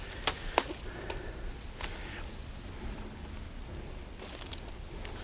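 Footsteps pushing through dense reeds and brush: scattered crackling and snapping of stalks and leaves, with a few sharper clicks about half a second in and a cluster near the end.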